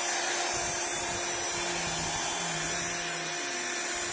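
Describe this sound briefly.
Dirt Devil Ultra handheld vacuum cleaner running steadily with a high motor whine as its nozzle is worked over cloth upholstery, the suction hiss shifting as it moves.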